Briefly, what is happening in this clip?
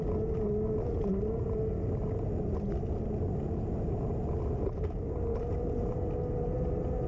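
Steady wind rush and low rumble while riding along a path.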